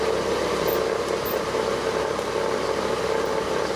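Electric fan running steadily: a constant whirring hum that does not change.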